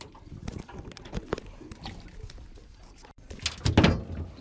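Irregular light clicks and knocks of handling on a boat deck, then a louder low rumble with a few thumps about three and a half seconds in.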